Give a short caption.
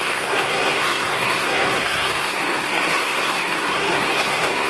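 Black+Decker GTC18504PC 18 V cordless hedge trimmer running steadily, its blades cutting along a privet hedge.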